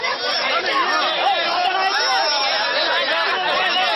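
A crowd of men all talking at once, many voices overlapping in a loud, unbroken chatter.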